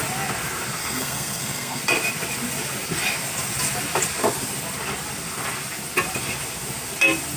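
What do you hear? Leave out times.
Puris deep-frying in hot oil in an iron kadhai: a faint, steady sizzle. Scattered clinks and scrapes of a metal utensil against the kadhai.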